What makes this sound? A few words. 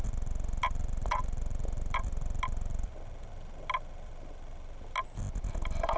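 footsteps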